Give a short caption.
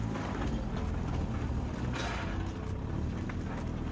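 JCB 3CX backhoe loader's diesel engine working under load as its front bucket pushes into brush and old timber, with branches and boards cracking and snapping.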